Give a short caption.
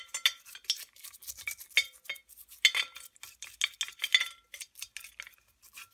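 A stiff brush scrubbing oily metal clutch parts in a glass bowl of paraffin. The scrubbing comes in spells of quick strokes.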